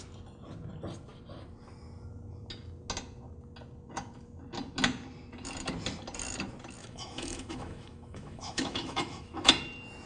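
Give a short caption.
Ratchet wrench clicking in irregular runs as it drives the centre bolt of a lawn tractor's motor pulley from below.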